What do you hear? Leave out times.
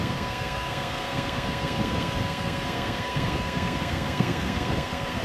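Cooling fans of a multi-GPU cryptocurrency mining rig running steadily, a broad whoosh with a faint steady whine.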